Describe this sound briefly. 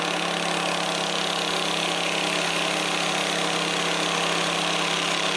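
Garden tractor engine running steadily under load as a vintage International Harvester Cub Cadet pulls the weight sled down the dirt track.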